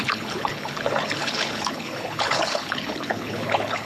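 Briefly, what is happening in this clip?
Sea kayak paddle strokes.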